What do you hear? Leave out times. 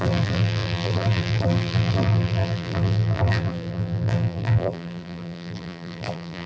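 A run of kitchen sounds. First a spatula stirs and scrapes vegetables in a nonstick frying pan over a steady low hum.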